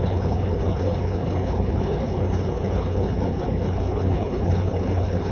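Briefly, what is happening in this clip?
Steady machine hum: a constant low drone with a faint high whine over an even noise, unchanging throughout.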